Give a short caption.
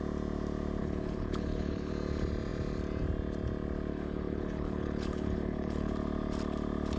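Steady mechanical drone with even, unchanging tones, overlaid by scattered light scrapes and clicks.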